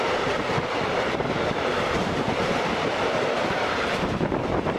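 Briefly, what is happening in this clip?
Freight train of tank wagons rolling past at speed, with a loud steady rumble of wheels and wagons.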